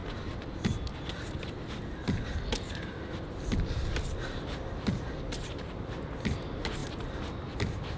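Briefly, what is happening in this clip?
Rubber lacrosse ball thrown hard against a concrete wall and caught back in a lacrosse stick, over and over.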